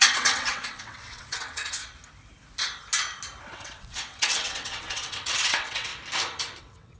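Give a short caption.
Metal chain on a steel pipe farm gate clinking and rattling as it is unhooked and refastened by hand.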